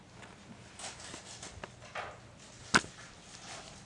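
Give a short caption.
A cat batting at a handheld camera: soft scattered rustles and bumps of paw and fur against the camera.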